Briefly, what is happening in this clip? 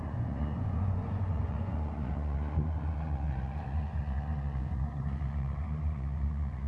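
A Diamond DA-42 twin-engine propeller plane's engines running as it comes in to land and touches down on the runway, over a steady low rumble.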